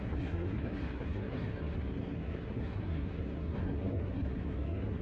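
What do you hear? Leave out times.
Freight train's cars rolling past: a steady rumble with wheels clacking over the rail joints.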